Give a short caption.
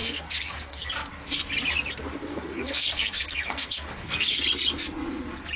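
Pigeons cooing in a wooden loft, low repeated coos, mixed with quick high chirping from small cage birds and bursts of wing flapping.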